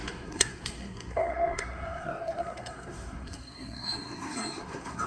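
Elevator up call button clicked, then a single steady chime rings for about two seconds as the car answers the call, over a low rumble.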